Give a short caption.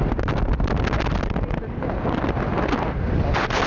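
Wind buffeting hard on the microphone of a moving motorcycle, a dense rumble full of crackling gusts.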